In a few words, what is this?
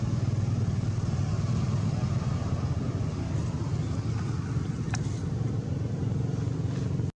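vehicle engine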